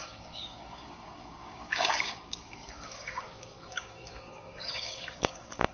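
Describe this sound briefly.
Shallow muddy water splashing and sloshing as a fish is grabbed by hand and lifted out, water dripping off it.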